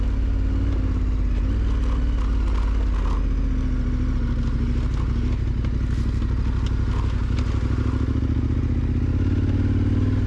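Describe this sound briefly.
KTM 1290 Super Adventure R's V-twin engine running at low, fairly steady revs, its pitch rising and falling gently as the bike is ridden over rough dirt. Brief knocks and clatter come through now and then as the bike goes over bumps.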